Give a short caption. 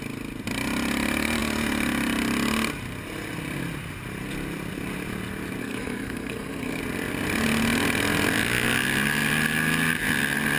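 Single-cylinder four-stroke engine of a Honda sport quad revving up and down as it accelerates and shifts through the gears, with wind rush and gravel noise.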